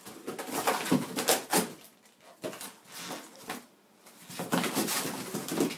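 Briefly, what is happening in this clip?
An English Springer Spaniel ripping and shaking a cardboard box: irregular spurts of cardboard tearing, crumpling and knocking, with brief pauses between bouts.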